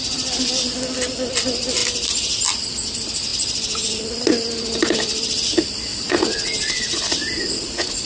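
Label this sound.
insect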